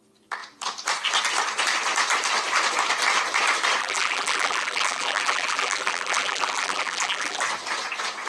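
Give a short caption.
Audience applauding at the close of a lecture.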